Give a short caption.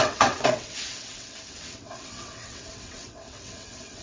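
Fried rice sizzling in a frying pan while a spatula scrapes and taps against the pan in an irregular series.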